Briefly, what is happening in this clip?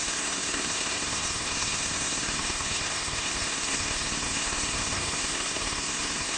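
Steady, loud static-like hiss filling every pitch, brightest in the highs, with faint steady tones in it and no change in level.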